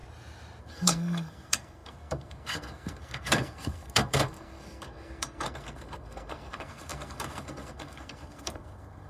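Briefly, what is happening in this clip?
Hand work on a hybrid car battery pack: scattered sharp clicks, clinks and taps of a socket wrench, metal fittings and wiring being handled and fitted, at irregular intervals.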